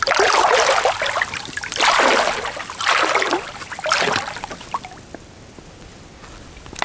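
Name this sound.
water sloshing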